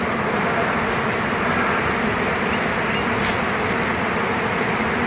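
Steady hum of many honeybees flying around the hives of a mobile apiary trailer, the colonies actively working.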